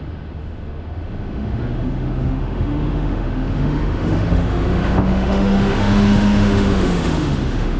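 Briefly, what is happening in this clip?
Single-deck low-floor route bus driving past at close range.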